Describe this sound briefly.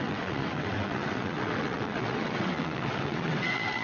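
Street traffic noise with motor vehicles passing.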